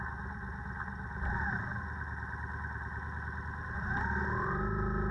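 A vehicle engine idling, then revving up with a rising whine about four seconds in and getting louder as it pulls away.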